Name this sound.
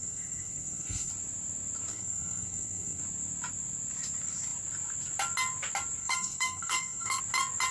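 toy guitar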